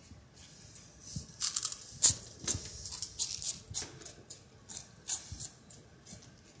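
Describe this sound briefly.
Close-up crunching of a crisp, Funyuns-style onion-ring snack being bitten and chewed.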